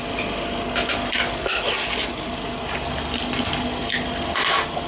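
Eating sounds: wet chewing, with a few light clicks of wooden chopsticks against a clear plastic sushi container as a roll is picked up.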